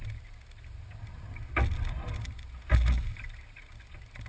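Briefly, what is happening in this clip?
Single scull being rowed at an easy steady pace.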